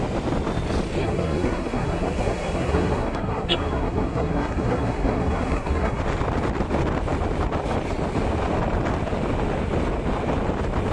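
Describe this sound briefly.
Loud, steady wind buffeting the microphone of a camera moving along a road, with the rumble of the vehicle and road noise underneath.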